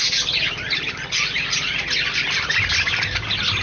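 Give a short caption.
Birds chirping and twittering continuously, many quick calls overlapping.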